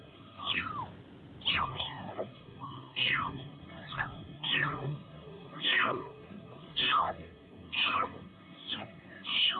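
Kittens mewing again and again: short, high-pitched calls that fall in pitch, about one a second.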